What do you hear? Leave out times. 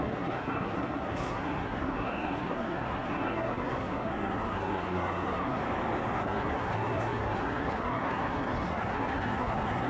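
Steady roar of airport and road traffic: distant jet airliner engines mixed with cars passing on the road.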